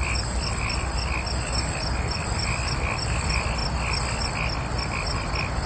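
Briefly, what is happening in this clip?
A chorus of frogs croaking in fast, evenly repeated calls over a steady high-pitched insect trill, running on without a break.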